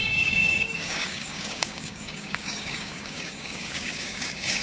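A hand rustling through wet grass and weeds, with two sharp clicks and a short louder rustle near the end. A steady high-pitched tone stops about a second in.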